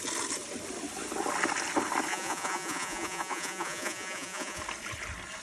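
Kohler Kingston toilet flushing through its exposed flush valve: a steady rush of water swirling through the bowl and drawing a rag down the trapway in one flush, easing off near the end as the bowl settles.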